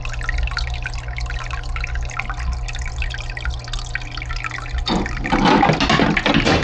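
Water dripping and trickling into an aquarium over a steady low hum, with fine ticks of drips throughout. The water gets louder and noisier for about a second and a half, starting about five seconds in.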